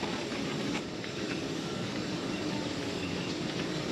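Diesel engine of a scrap-yard material handler (grapple crane) running steadily as it works, with a few faint metallic knocks.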